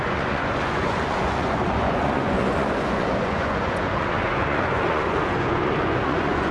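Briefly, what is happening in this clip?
Jet engine noise of a Boeing 787-9 on landing approach with gear down: a loud, steady rush with faint tones that drift slowly up and down in pitch.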